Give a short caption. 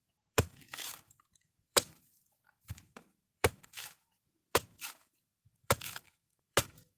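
Machete chopping into the husk of a young coconut.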